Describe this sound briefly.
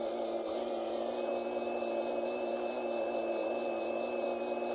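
The hydraulic pump motor of a radio-controlled Kobelco excavator model running with a steady, even hum while the bucket digs into soil.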